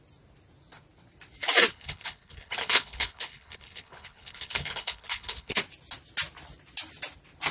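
Brown packing tape pulled off the roll in a series of short rasping strips, the loudest about one and a half seconds in, and pressed down by hand onto a cardboard box.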